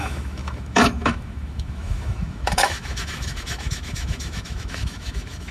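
A cloth rag rubbing and wiping painted sheet-metal, with two sharp clacks about one and three seconds in, the first the loudest, followed by faint, quick wiping strokes.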